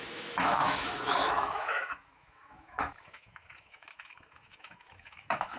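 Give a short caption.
A spoon stirring and scraping in a metal pot of butter simmering down into ghee, with the milk solids separating out. Two spells of stirring, with a quiet gap and a single click between them.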